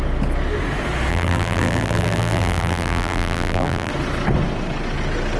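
Car engine running at low revs over a steady low rumble. Its pitch rises and falls once around the middle, and there is a single sharp knock near the end.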